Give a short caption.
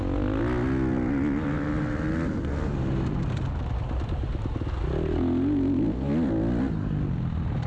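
KTM 250 SX-F single-cylinder four-stroke motocross engine being ridden hard on a dirt track.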